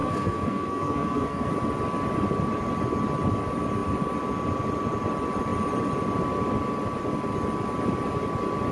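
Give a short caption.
Steady running noise from industrial drive equipment: a fan-like rush with a constant high whine through it, unchanging throughout.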